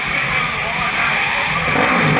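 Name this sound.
motorcycle engine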